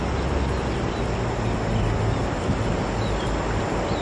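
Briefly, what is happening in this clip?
Wind buffeting the microphone outdoors over a steady low hum.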